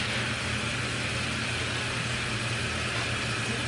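A steady low mechanical hum with an even background hiss, unchanging throughout, as from a motor or fan running.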